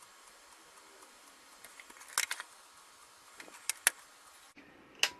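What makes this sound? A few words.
power button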